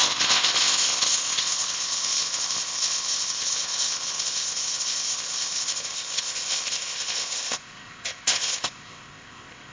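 Arc welding on steel, the arc crackling and sizzling steadily for about eight seconds after a brief strike at the start. Near the end come two short bursts of arc, then it stops.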